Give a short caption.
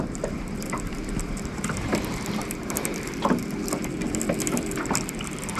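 Small waves lapping against a boat hull in light, irregular taps and ticks, over a faint steady hum.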